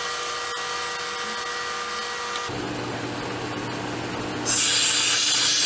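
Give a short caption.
A milling machine cutting metal. The spindle and cutter run with a steady whine of several tones.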